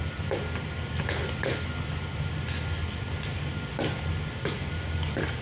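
Metal spoon and fork clinking and scraping against a plate while eating fried noodles: about six sharp taps, the two loudest about one and a half and three and a half seconds in, over a steady low hum.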